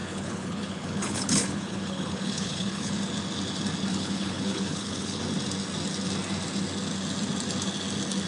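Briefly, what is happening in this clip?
Glassblowing torch flame hissing steadily while the glass is worked in the fire.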